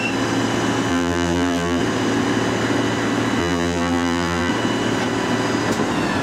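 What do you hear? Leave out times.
A WhiteGMC garbage truck's Cummins L10 inline-six diesel revs up and holds at high speed while the side-load compactor cycles. It drops back to idle and revs up again, three rises in all, with a few short squeaks from the packer.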